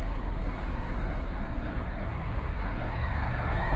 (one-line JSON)
{"title": "Fuji Rd., Hualien City - on the Road", "date": "2014-02-24 10:02:00", "description": "walking on the road, Traffic Sound\nBinaural recordings\nZoom H4n+ Soundman OKM II + Rode NT4", "latitude": "24.00", "longitude": "121.60", "timezone": "Asia/Taipei"}